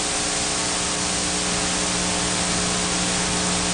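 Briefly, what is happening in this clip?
Videotape playback noise.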